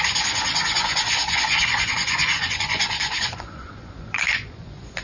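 Tombow dual brush pen scribbled back and forth on sketchbook paper, laying down a colour swatch: a faint, rapid, scratchy rubbing that stops about three and a half seconds in. Near the end comes a short soft rustle and then a small click.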